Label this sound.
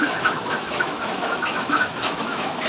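rain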